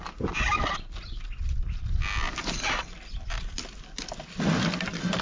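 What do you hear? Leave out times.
Dry twigs and branches knocking, cracking and rustling as they are stacked onto a small wood fire.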